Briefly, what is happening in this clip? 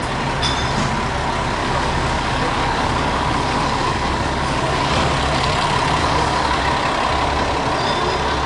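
KiHa 47 diesel railcar standing at the platform with its diesel engine idling: a steady low rumble with a faint steady whine above it.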